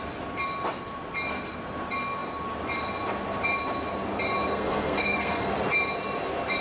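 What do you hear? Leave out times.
Southern Pacific freight train's diesel locomotives passing close by, engines running and wheels rolling on the rails.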